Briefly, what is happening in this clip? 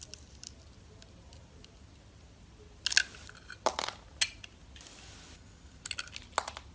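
Bar of soap being cut and shaved with a snap-off utility knife blade: scattered sharp, crunchy crackles and clicks as the blade cuts through, with short soft scraping between them.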